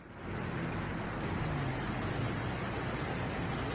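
Fast-flowing floodwater rushing through a street: a steady, loud rush of noise that comes in about half a second in, with a low hum underneath.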